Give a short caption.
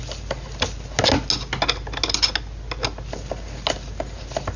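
Light, scattered clicks and scrapes of a screwdriver working the screw of a worm-drive hose clamp on an engine's air-intake duct.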